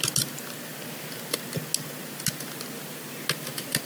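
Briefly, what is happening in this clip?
Computer keyboard being typed on: about a dozen single keystroke clicks at an uneven, unhurried pace, with near silence between them.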